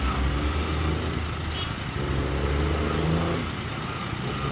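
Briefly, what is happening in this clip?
Busy street traffic: cars and motorcycles running and passing, with voices in the background.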